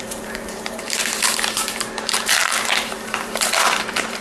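Paper wrapper of a Gypsy Queen baseball card pack crinkling and tearing as it is ripped open by hand: a run of short crackly rustles starting about a second in, loudest near the middle and again near the end.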